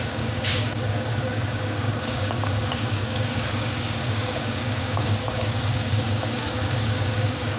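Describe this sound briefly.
Onions and tomatoes frying in a nonstick pan with a steady sizzle while a wooden spatula stirs them. A few sharp knocks of utensils on the pan are scattered through.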